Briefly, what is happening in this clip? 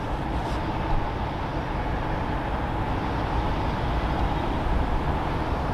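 Airbus A321neo's two CFM LEAP-1A turbofans on final approach: a steady jet whine and rush that grows steadily louder as the aircraft comes closer.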